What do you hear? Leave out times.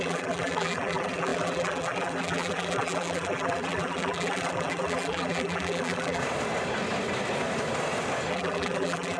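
Empty steel coal cars of a freight train rolling past, their steel wheels clattering on the rails in a steady, loud noise.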